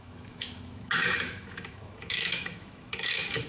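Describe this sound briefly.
Hand socket ratchet clicking in short strokes, about two dozen quick bursts in loose groups, as the clutch pressure-plate bolts are run down a little at a time before torquing.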